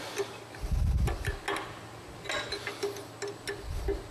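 Ratchet wrench clicking in a string of light, irregular metal ticks as the nut on the bottom of a car-wash side brush motor shaft is loosened. A dull low thump comes about a second in.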